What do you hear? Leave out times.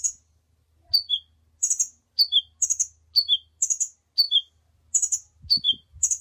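Crimson sunbird calling.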